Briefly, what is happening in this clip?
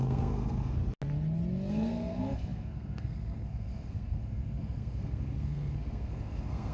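Ford Mustang V8 engine accelerating hard through the gears, heard from inside the cabin.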